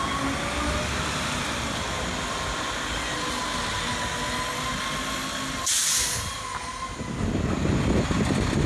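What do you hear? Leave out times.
Diesel engines of Mack automated side-loading garbage trucks: one truck running and pulling away while another drives up and idles.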